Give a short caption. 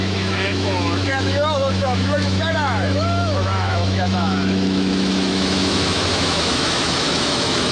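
Jump plane's engines and propellers droning steadily in the cabin.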